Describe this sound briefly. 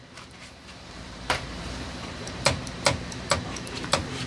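Sharp metallic clicks and clacks from a scooter's handlebar brake lever and a clip-on parking-brake latch being handled and worked.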